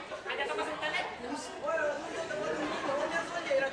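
Several people talking at once, their voices overlapping in a chatter.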